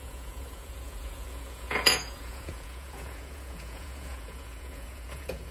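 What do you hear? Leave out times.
A utensil stirring bitter melon and egg in a stone-coated wok.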